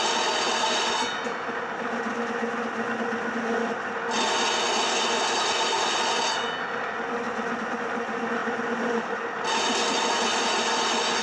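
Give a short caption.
Fabric bias-cutting machine.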